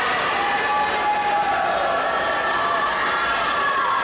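Crowd of spectators and teammates cheering and shouting during a swimming race in an echoing indoor pool hall. The high-pitched voices are held and rise and fall steadily throughout.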